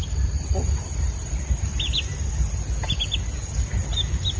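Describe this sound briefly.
Young chicks peeping.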